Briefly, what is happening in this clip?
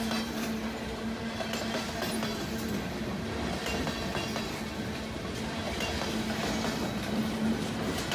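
Freight train cars rolling past close by. Steel wheels click irregularly over rail joints, over a steady rolling rumble and a constant low hum.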